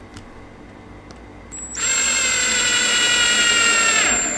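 Cordless drill running for about three seconds at a steady whine that starts about two seconds in, then slows and falls in pitch as the trigger is released.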